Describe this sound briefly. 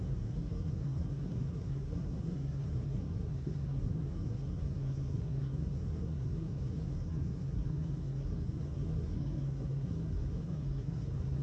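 Helicopter in flight heard from on board: a loud, unchanging drone of engine and rotor with a strong low hum.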